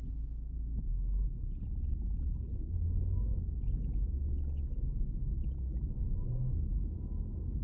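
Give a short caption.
Low, steady road and engine rumble of a car driving along, heard inside the cabin, swelling and easing slightly, with faint scattered ticks.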